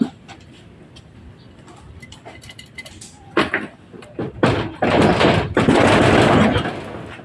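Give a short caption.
Light clinks and knocks as metal parts of a truck air dryer are handled.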